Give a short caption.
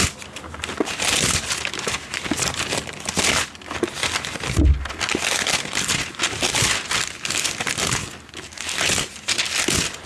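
Thin Bible pages flipped and riffled by hand close to the microphone: a quick run of papery rustles and crinkles.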